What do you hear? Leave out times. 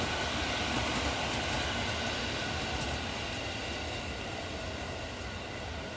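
An electric commuter train passing on a nearby track: a continuous loud rumble and rattle of wheels on rails.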